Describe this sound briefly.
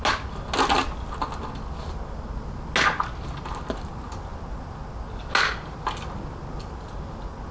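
A homemade short sword, ground from a steel weed slasher, striking plastic milk bottles in a cutting test.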